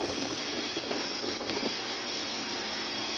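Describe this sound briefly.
Loud, steady machinery din of a ship's engine room in operation, with a thin steady high whine running through it.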